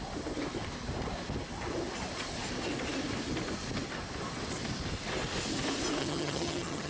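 Everett Railroad No. 11 steam locomotive running light past at speed, its exhaust and wheels on the rails making a steady clatter.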